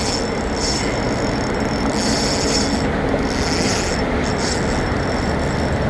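Fishing reel being cranked in short, uneven spells, its gears and drag clicking and grinding, as a hooked carp is reeled in on a bent rod.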